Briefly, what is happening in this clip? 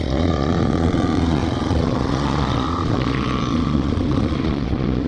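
Off-road quad bike (ATV) engines running continuously on a dirt trail, with the throttle rising and falling.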